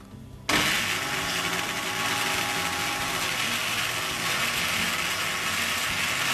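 Electric mixer grinder (mixie) switched on about half a second in, its motor running loud and steady as the blades grind chopped tomatoes and soaked Kashmiri chillies into a fine paste.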